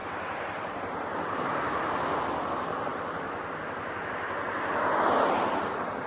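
Road traffic and wind noise on the microphone: a steady hiss that swells as a vehicle passes about five seconds in.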